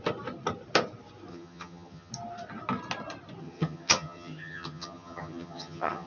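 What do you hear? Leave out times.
Irregular metallic clicks and scrapes of pliers working loose the mounting nut of an amplifier's volume potentiometer on the front panel.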